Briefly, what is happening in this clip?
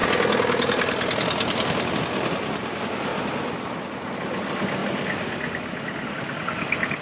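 Several vintage farm tractors driving past one after another, their engines running with a knocking chug. The sound swells and fades as each tractor passes close by.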